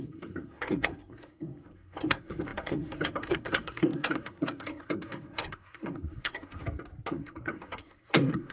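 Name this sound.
tool handling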